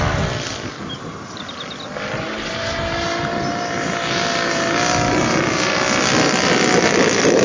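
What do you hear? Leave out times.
Saito four-stroke glow engine of a radio-controlled Miles Magister model plane running in flight, with the propeller buzzing. The engine note rises and falls in pitch and loudness as the plane moves around the sky.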